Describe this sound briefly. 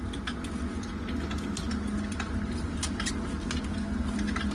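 Soft squishing of fabric being twisted into a spiral with a metal hemostat, with scattered small clicks and taps as the forceps meet the glass tabletop. A steady low hum runs underneath.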